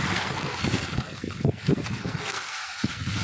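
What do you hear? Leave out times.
Wind buffeting the microphone over sea water washing against an outrigger boat, with scattered knocks and splashes as a fishing net is hauled aboard by hand.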